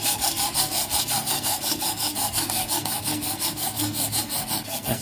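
The helical gears and bushes of a Pico sewing machine's lower shaft grind together in emery and Brasso paste as a belt on its pulley turns the shaft, with an even scraping rhythm of about seven strokes a second. This is lapping in gears that run tight, so the shaft turns freely.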